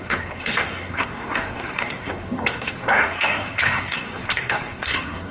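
Close chewing and mouth sounds of a person eating noodles, with irregular sharp clicks of wooden chopsticks against a stainless steel bowl and pan; the loudest click comes about three and a half seconds in.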